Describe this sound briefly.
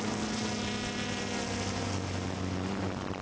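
DJI Phantom 2 quadcopter's motors and propellers buzzing steadily in flight, their pitch shifting now and then as it manoeuvres, with wind noise on the microphone.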